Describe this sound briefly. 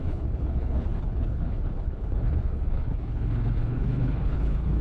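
Motorcycle engine running under way on a mountain road.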